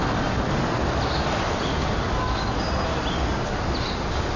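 Outdoor background: a steady low rumble with a few short, faint high chirps from birds scattered through it.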